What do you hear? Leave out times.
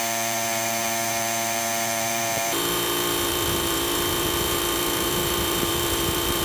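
Yong Heng 4500 psi HPA compressor running as it fills an air tank, played sped up so its hum jumps higher in pitch in several steps.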